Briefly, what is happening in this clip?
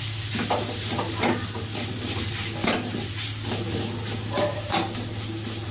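A spatula scrapes and knocks irregularly against a kadai as it stirs and turns a thick onion-tomato masala paste. The paste sizzles softly as it fries down (bhuna) in the oil.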